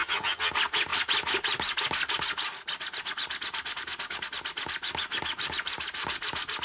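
Coarse sanding sponge rubbed by hand over a 3D-printed plastic model boat hull in quick, even back-and-forth strokes, several a second, scuffing down the print layer ridges.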